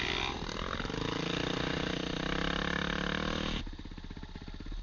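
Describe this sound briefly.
Dirt bike engine revving up and down as the bike is ridden hard along a rough trail, heard close from the rider's helmet camera.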